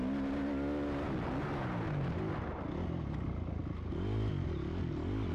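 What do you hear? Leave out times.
Honda CRF four-stroke single-cylinder motocross bike engine revving hard, heard from on the bike. Its pitch keeps climbing and dropping back as the throttle opens and closes around the track.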